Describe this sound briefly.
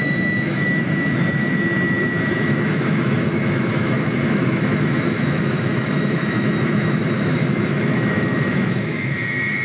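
Turbomeca jet turbine on a Daihatsu Mira running with a steady high whine.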